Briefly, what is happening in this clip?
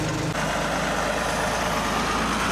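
Fendt Favorit 612 LSA tractor's diesel engine running steadily while pulling a mouldboard plow through the soil.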